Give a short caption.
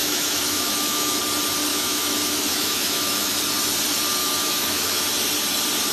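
Saw-blade CNC router running and cutting a board panel, with dust extraction rushing steadily.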